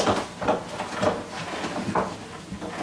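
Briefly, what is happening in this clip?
Puppies scrambling over an upturned plastic laundry basket: irregular hollow knocks and scrapes as the basket shifts and bumps on the floor, with their claws scrabbling on the plastic.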